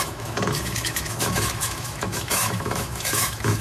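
A spoon stirring noodles in a stainless steel pot of boiling water, scraping and knocking against the pot about four times.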